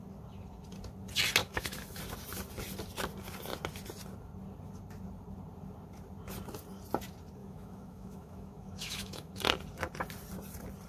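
Pages of a CD lyrics booklet being turned and handled. The paper rustles in bursts: one about a second in that runs for a few seconds, a short one about two-thirds through, and another near the end, over a steady low hum.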